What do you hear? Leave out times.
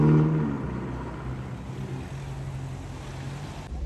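Ferrari Portofino's twin-turbo V8 accelerating away.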